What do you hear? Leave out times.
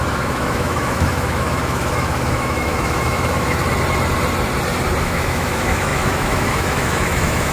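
Diesel engines of two tractors, a Mahindra 255 and a Sonalika DI-740, running steadily under load as one tows the other and its overloaded trolley out of deep mud.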